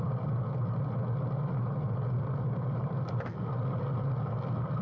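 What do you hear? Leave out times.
Steady rush of wind and road noise on a bike-mounted action camera while riding a road bike at speed.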